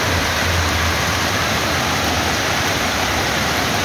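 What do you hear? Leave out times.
Heavy downpour of rain and hail falling steadily, an even unbroken hiss.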